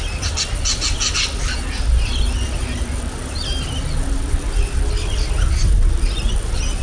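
Wild birds chirping and calling: a quick run of repeated sharp notes about half a second in, then scattered chirps and warbles, over a low rumble of wind on the microphone.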